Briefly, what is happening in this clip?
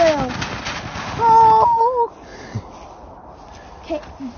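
A ground fountain firework spraying sparks with a steady hiss.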